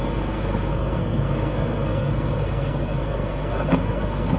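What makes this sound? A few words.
backhoe loader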